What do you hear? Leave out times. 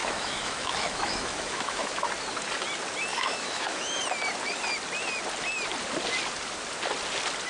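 River water running steadily.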